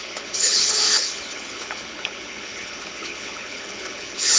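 CB radio speaker giving two short bursts of hissing static, about half a second in and again near the end, with a quieter steady background between.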